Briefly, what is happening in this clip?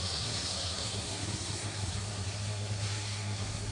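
Milking machinery running on a rotary dairy platform.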